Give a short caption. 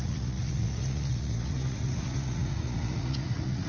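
Ford F-250 Super Duty pickup's engine idling, a steady low hum.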